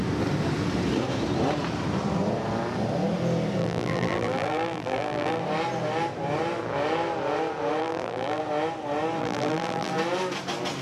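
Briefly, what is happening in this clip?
Several car engines revving up and falling back again and again, with cars driving past.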